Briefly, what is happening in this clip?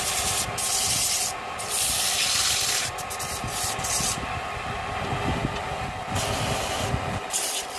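A handheld rotary tool whines against a mahogany vase turning on a wood lathe.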